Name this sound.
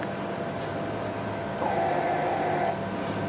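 stepper motor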